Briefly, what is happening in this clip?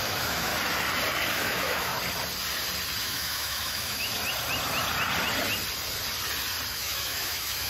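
Garden hose spray nozzle hissing as water soaks grass clippings packed into a plastic trash can. The spray swells and eases as it is moved about.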